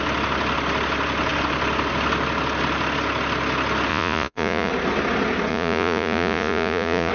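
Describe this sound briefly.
Heavy crane truck's diesel engine running steadily at idle while it holds the load, with two very brief gaps in the sound.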